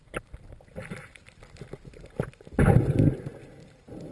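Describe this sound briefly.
Underwater sound heard through a camera housing.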